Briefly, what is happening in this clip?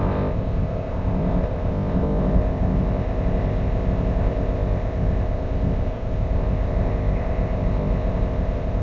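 2020 Yamaha MT-03's 321 cc parallel-twin engine running under way at road speed. Its pitch climbs slowly, dips and changes several times as the throttle varies.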